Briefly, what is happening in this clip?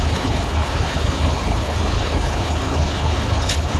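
Sirloin steak sizzling in a hot pan: a steady hiss with a low hum underneath and a few sharp pops.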